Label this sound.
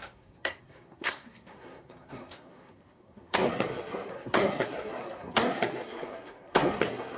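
rifle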